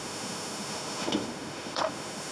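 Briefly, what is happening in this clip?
Metal ball scoop cutting and lifting pink moldable sand in a metal tin: a soft scraping over a steady hiss, broken by a few sharp clicks.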